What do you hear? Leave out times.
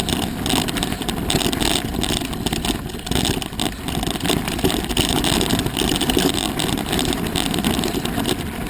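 Wind buffeting an action camera's microphone while a mountain bike rolls over a stony dirt trail, with a constant rumble and frequent small knocks and rattles from the bike and the loose rocks.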